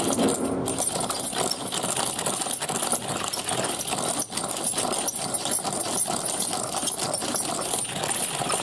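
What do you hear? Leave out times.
Hand-held serrated coconut scraper grating fresh coconut flesh out of a half shell, in fast, repeated rasping strokes.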